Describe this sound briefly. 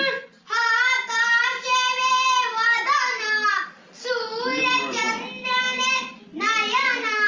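A child singing unaccompanied, in short phrases with long held notes.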